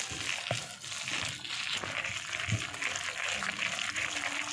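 Gram-flour and fenugreek batter being mixed by hand in a bowl after water has been added: an irregular wet rustling with small soft knocks.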